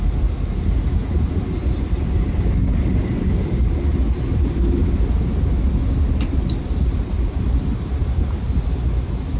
Sound effects > Objects / House appliances
This was recorded with an iPhone 14 Pro The sound of my cathode ray tube television. Noisy environment in the background, my house doesn't have the best sound isolation.